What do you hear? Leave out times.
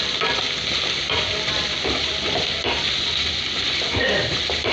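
Diced carrots, onions and garlic sizzling in oil in a frying pan while a wooden spoon stirs them, knocking and scraping against the pan in frequent sharp clacks.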